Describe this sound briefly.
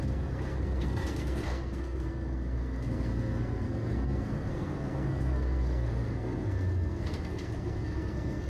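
Inside a Volvo B12BLE bus under way: its rear-mounted six-cylinder diesel engine running, the pitch of its rumble shifting up and down as the bus accelerates and eases off, with road noise.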